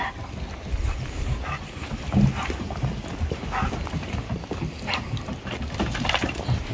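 A search dog sniffing in short bursts while its paws and its handler's shoes tread on a wooden porch deck, with scattered low knocks from the boards.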